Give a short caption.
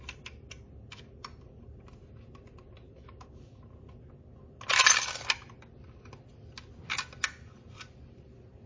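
Small plastic toys handled on a tabletop.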